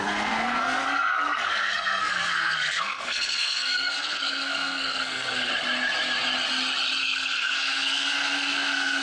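Stock VX Commodore's V6 held at high revs in a burnout, its rear tyres squealing and smoking continuously against the pavement. The revs climb, sag about three seconds in, then hold steady and high before falling off near the end.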